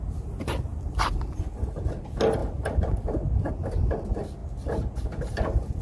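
Scattered clicks and light knocks, as of things being handled, over a low background rumble; the loudest knock is about two and a half seconds in.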